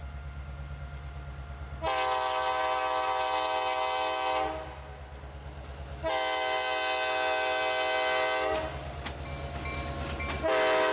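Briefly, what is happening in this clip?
RJ Corman diesel locomotive's air horn sounding the grade-crossing signal, two long blasts, a short one and a long one, over the low drone of its engine as it approaches and passes. After the horn stops, the tank cars roll by with a steady clickety-clack of wheels over the rail joints.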